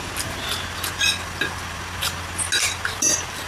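Metal cutlery clinking against plates and bowls: a few faint taps, then four sharp clinks in the last second and a half.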